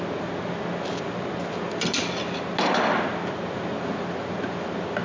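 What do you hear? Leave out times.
Large steel tongue-and-groove pliers being picked up and shifted on a concrete floor.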